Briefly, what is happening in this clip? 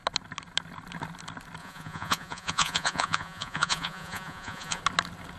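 Raindrops striking an action camera on a moving motorcycle, an irregular patter of sharp ticks over the motorcycle's steady low hum.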